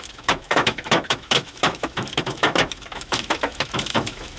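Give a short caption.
Hailstones clattering on a car's roof and windshield, heard from inside the cabin.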